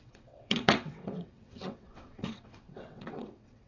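Hands handling craft tools and chipboard on a tabletop: a metal stylus tool set down and a glue bottle picked up, giving about five short knocks and taps, the loudest about a second in.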